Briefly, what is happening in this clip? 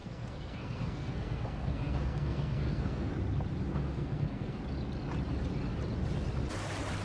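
Inboard engine of a small homemade motorboat running steadily on a test run.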